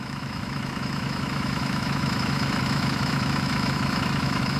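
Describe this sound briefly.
MAN D0836 LOH64 six-cylinder diesel engine of a Youngman JNP6120GR city bus idling steadily, heard from outside the bus.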